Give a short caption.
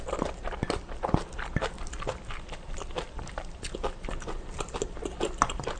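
Close-miked chewing of food.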